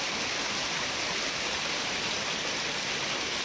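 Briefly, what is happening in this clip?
Heavy rain mixed with hail pelting a street and parked cars: a steady, dense hiss.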